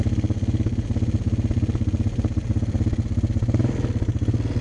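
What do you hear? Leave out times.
Honda Recon ATV's single-cylinder four-stroke engine running steadily at trail speed, its drone rising and easing a little with the throttle.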